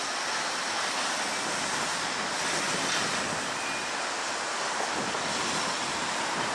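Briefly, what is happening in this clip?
Bombardier Flexity 2 tram running on street track.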